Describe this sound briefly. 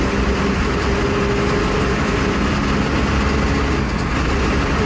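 Steady engine and road rumble of a KSRTC bus running in traffic, broken by short vehicle-horn toots.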